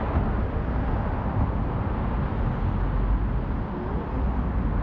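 Steady low rumble with a hiss above it: outdoor background noise with no single clear event.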